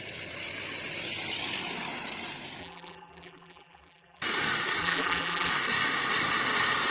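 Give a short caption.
Diesel farm engines at work in a field.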